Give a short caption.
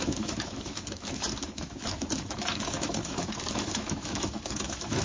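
Young racing pigeons pecking mixed grain from an open hand: a rapid, uneven run of small beak clicks and seed rattles.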